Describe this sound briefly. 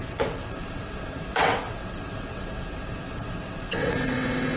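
A couple of light clicks.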